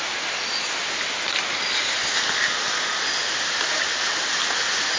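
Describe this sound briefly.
Outdoor daytime ambience.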